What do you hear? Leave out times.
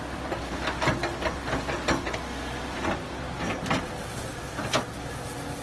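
Caterpillar hydraulic excavator's diesel engine running steadily while it digs and swings a loaded bucket.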